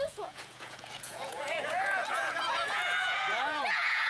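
Spectators at a youth baseball game shouting and yelling, many voices at once. The shouting swells about one and a half seconds in as a runner races home on a wild pitch, and stays loud to the end.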